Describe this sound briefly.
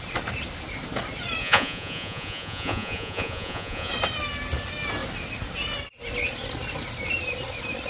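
Water running and trickling steadily.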